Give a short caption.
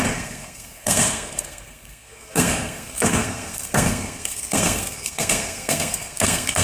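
Sharp knocks of lightweight aerated concrete (hebel) blocks being tapped and set into place in a wall, with some scraping.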